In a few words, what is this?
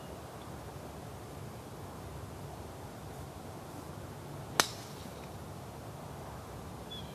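golf club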